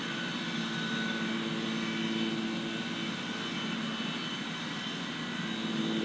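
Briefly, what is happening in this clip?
Low engine drone of several pitches that waver slowly, with fainter steady high tones above it.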